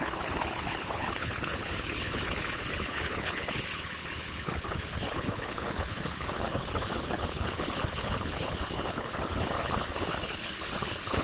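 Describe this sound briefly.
Small motor vehicle being ridden in, open to the air: engine running steadily with road and wind noise.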